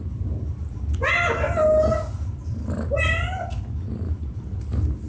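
A domestic cat meowing twice: one long meow lasting about a second, then a shorter one a moment later.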